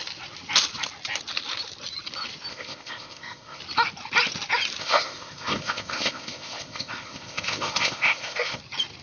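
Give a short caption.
German Shepherd puppies at play, giving scattered short whimpers and yips, with the rustle and crackle of a paper sack they are grabbing and tugging.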